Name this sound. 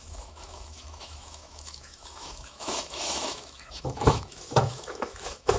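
baboon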